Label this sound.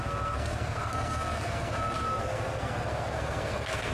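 excavator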